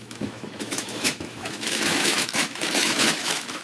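Gift wrapping paper being torn off a cardboard box by a child's hands: a few sharp rips, then steady tearing and crinkling from about two seconds in.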